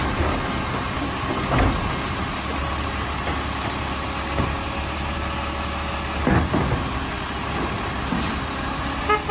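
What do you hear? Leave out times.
Mack LR garbage truck's diesel engine running steadily with a faint whine from its hydraulics while the Labrie Expert body's cart tipper lifts and empties recycling carts into the hopper.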